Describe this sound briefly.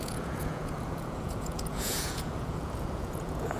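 A popper's treble hooks being worked out of a smallmouth bass's mouth by hand.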